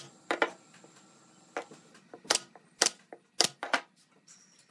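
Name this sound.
nail gun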